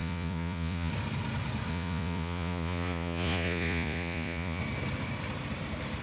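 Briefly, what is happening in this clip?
Covered freight wagons rolling slowly along the rails, their wheels making a steady low rumble. A brief sweep falling in pitch.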